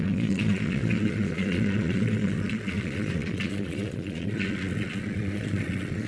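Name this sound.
rumble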